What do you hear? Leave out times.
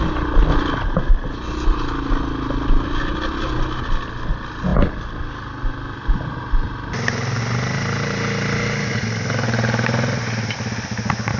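Yamaha Serow 225's single-cylinder four-stroke engine pulling up a steep off-road climb, its pitch rising and falling as the throttle works, with sharp knocks and rattles from the rough trail.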